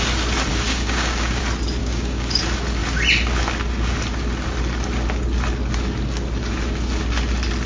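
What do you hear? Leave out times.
Light rustling and pattering with a few small clicks and taps as sesame seeds are sprinkled from their packet over a plate of beef, over a faint steady low hum.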